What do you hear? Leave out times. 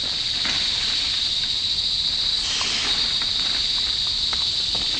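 Rainforest insect chorus.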